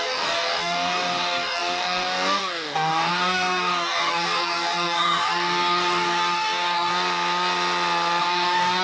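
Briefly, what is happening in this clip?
Gas chainsaw running at a steady speed while trimming the sharp corners off a squared log.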